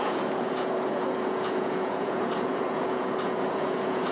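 Steady engine and road noise inside a moving city bus, with a steady hum and a light tick repeating about once a second.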